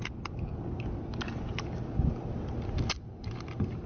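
A few light, sharp clicks and taps as a Bolt padlock with a plastic body and metal shackle is handled in the hands.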